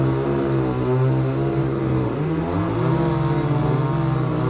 Soundscapes > Other
Vài Cưa Máy - Chain Saw
Chain saws and workers. Record use iPhone 7 Plus smart phone 2025.08.04 15:24
wood, cut, chain-saw, saw